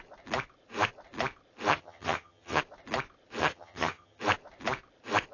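Crunching chewing sound, repeated in an even beat of about two crunches a second.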